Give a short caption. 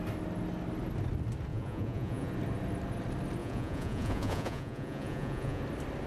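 Steady engine and road noise heard from inside a moving tour bus, with indistinct voices in the cabin.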